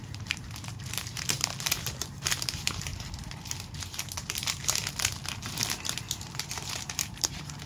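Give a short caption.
Plastic packaging crinkling and crackling as a phone case is unwrapped by hand, in irregular bursts all the way through.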